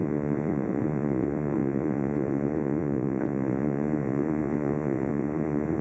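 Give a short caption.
Steady cabin noise inside a Boeing 767 on its landing approach with flaps extended: the even rush of engines and airflow with a constant low hum.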